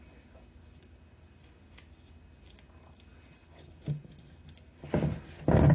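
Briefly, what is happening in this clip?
Handling noise from hands working tape and stiffened tulle on a plastic mannequin head: a few faint clicks.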